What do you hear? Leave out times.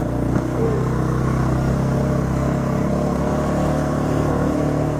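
ATV engine running steadily under load, loud and close to the microphone, as it climbs uphill carrying a heavy load.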